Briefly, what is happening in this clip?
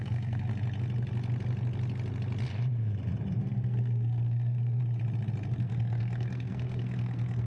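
The Chevy 283 cubic-inch V8 of a 1963 Chris Craft Custom Ski idling steadily just after starting.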